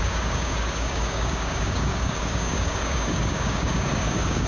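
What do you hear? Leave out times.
Diesel engine of a MAN TGX 26.480 truck idling steadily.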